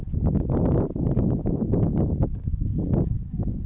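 Wind rumbling on the microphone, with irregular footsteps on a dirt field path.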